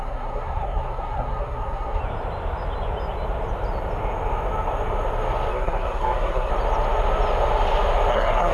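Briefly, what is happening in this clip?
A steam-hauled mainline train approaching, its steady rumble and rush of noise growing gradually louder.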